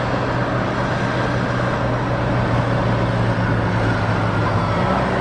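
A farm tractor's diesel engine running steadily as the tractor drives along a road.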